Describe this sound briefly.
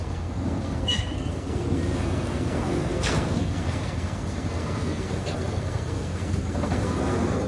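Loaded freight cars, four-bay covered hoppers, rolling past on jointed track: a steady low rumble of wheels with scattered clicks and knocks, and short high-pitched wheel squeals a few times.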